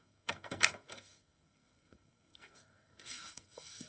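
Sharp plastic clicks and knocks of a SATA cable connector being pushed into and worked in a motherboard's SATA port, the loudest a little under a second in. A soft rubbing rustle of handling follows near the end.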